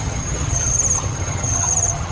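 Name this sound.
insect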